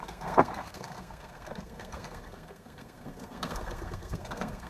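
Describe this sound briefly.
Racing pigeons cooing in their loft.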